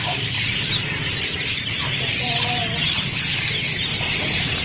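A group of young desi chicks peeping continuously: many short, high cheeps sliding downward and overlapping, with a brief lower call about two and a half seconds in. A steady low hum runs underneath.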